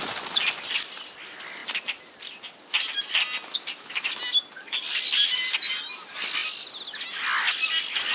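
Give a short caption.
A flock of European starlings with wings flapping as birds come to and leave the hand. Bursts of squeaky, clicking, whistling chatter come and go throughout.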